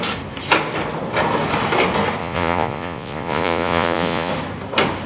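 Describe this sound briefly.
Excavator tearing apart a wood-frame house: repeated crashes of wood splintering and cracking, breaking glass and falling debris, over the steady drone of the excavator's diesel engine.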